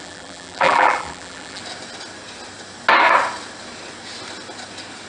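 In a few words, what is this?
kitchen utensils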